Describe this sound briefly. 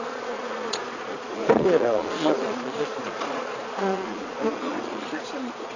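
Honeybees buzzing around an open hive as its frames are lifted out.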